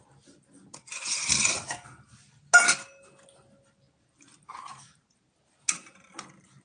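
Cats chewing food from stainless steel bowls, with sharp metal clinks against the bowls, the loudest about two and a half seconds in, ringing briefly, and another about five and a half seconds in.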